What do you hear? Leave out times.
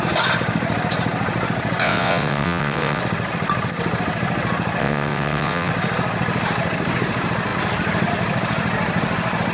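Busy street ambience: a steady engine hum under background chatter.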